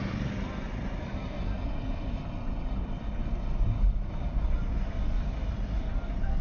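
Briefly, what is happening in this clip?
Road noise inside a moving car: a steady rumble of engine and tyres.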